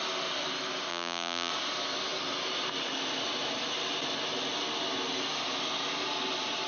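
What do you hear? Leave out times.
Corroded GTD-350 turboshaft engine from a Mi-2 helicopter running steadily.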